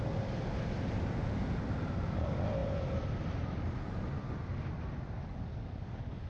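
Yamaha MT-07 parallel-twin engine running as the motorcycle rides at city speed, under wind and road noise on the camera's microphone. It gets a little quieter near the end.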